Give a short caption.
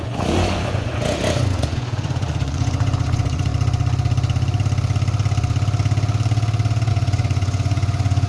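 Quad ATV engine revving and easing off as it is ridden hard over dirt, its pitch and level rising and falling.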